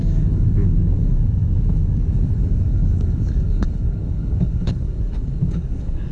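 Steady low rumble of a car driving slowly through town traffic, heard from inside the cabin, with a few faint clicks.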